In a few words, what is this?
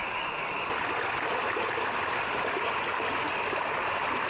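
running water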